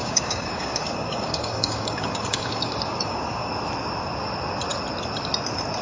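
Steady high trill of night insects, with scattered light clicks and ticks from a buzzbait with a clacker being reeled through water; the clicks come thicker at the start and again near the end.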